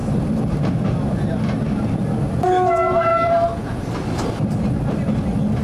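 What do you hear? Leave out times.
Diesel railcar of the CP 9500 series heard from its front cab, its engine running with a steady drone as it rolls over station tracks and points with wheel clatter.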